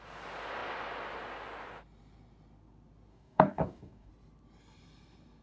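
A porcelain plate set down on a wooden table: two quick knocks about three seconds in, the loudest sound here. Earlier, a soft hiss lasts about two seconds.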